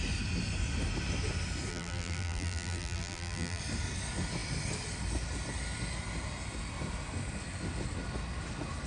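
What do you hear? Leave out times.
Long freight train of tank cars and covered hopper cars rolling steadily past, with a continuous heavy rumble of steel wheels on rail.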